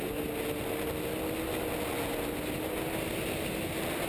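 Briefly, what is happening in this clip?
Yamaha Apex snowmobile's 1000 cc four-stroke engine running at trail speed, its pitch dipping and climbing back several times as the throttle is eased and opened again. Heavy wind rush on the microphone runs under it.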